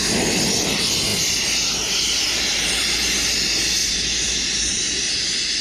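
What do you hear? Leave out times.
Oxy-fuel cutting torch running with a steady hiss as it cuts through the steel of a scrap electric motor's core and shaft.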